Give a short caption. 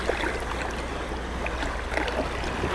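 Shallow surf washing and lapping around a wading angler's legs.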